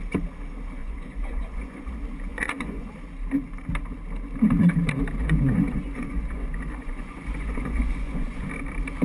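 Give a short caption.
Wind buffeting the microphone with a heavy low rumble, over water rushing and splashing along a sailboat's hull as it sails hard in strong, gusty wind.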